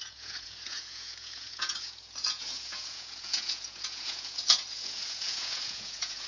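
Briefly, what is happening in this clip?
Plastic sheeting crinkling and rustling as it is slit with a utility knife and pulled away from a truck bed's side, a steady crackle of small clicks throughout.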